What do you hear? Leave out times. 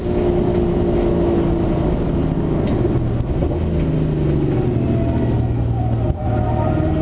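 Race car's V8 engine heard from inside the cabin during a hot lap at speed, its pitch rising under acceleration and falling off under braking in long sweeps. There are three brief dips in level.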